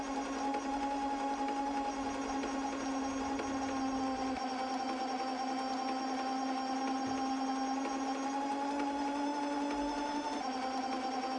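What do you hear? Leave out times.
Electric motor and gears of a toy RC 6x6 army truck whining steadily at one pitch.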